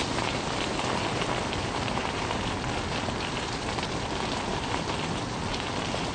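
Bicycle rolling along: a steady hiss of tyre and air noise with a scatter of small, irregular crackles and ticks.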